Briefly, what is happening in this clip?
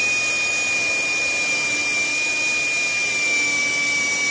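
Cordless drill with a step drill bit boring through the steel hood's sheet metal.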